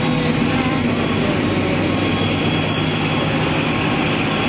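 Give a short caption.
Work boat's engine running steadily under way, a constant low drone, with water churning in the propeller wash behind the stern.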